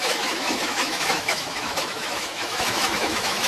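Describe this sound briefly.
Heavy hail pelting down: a dense, continuous clatter of hailstone impacts.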